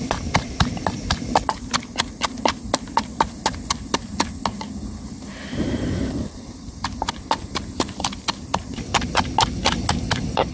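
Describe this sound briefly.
Wooden pestle pounding chilies in a wooden mortar.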